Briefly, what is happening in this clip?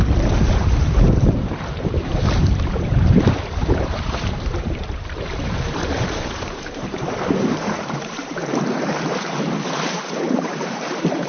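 Wind buffeting the microphone in a heavy, uneven rumble over the splash and wash of water as a kayak is paddled along a rocky shore.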